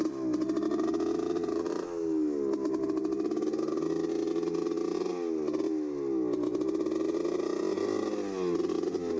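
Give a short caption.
ATV engine revving up and falling back over and over.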